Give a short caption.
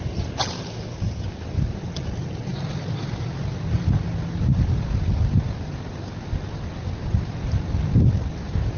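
Wind buffeting the microphone in low, uneven gusts.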